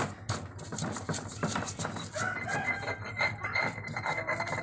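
Stone pestle on a stone mortar (cobek and ulekan) grinding spices: a couple of sharp knocks in the first half second, then short rapid scraping strokes. From about two seconds in, chickens cluck over the grinding.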